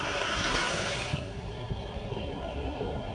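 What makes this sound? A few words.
RC car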